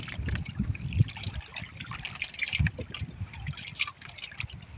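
Sea water lapping and trickling against the hull of a small outrigger boat, with small irregular splashes and soft knocks.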